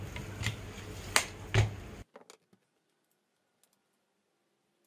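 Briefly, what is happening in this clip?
Sharp clicks and taps of a tape measure and metal tubing being handled while measuring and marking.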